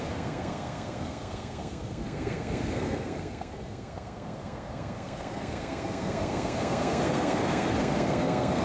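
Sea surf breaking and washing up a sandy beach in a rough sea with big waves, swelling to its loudest about seven and a half seconds in, with wind rumbling on the microphone.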